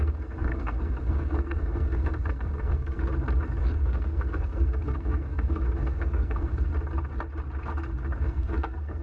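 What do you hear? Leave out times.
Cab noise of the Peckett industrial steam locomotive Ashington No.5 working under way: a loud, steady rumble and rattle of the engine, running gear and wheels on the rails.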